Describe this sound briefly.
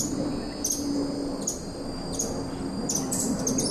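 Tropical forest ambience.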